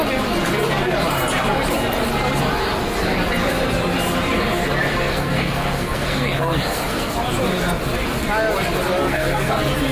Nanjin Road, Shanghai - in the Apple Store
in the Apple Store, Binaural recording, Zoom H6+ Soundman OKM II
Shanghai, China, November 2013